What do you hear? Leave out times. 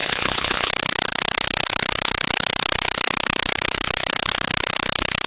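Steady, even hiss with no distinct sounds in it: recording noise. The distant vehicles' engines are not heard.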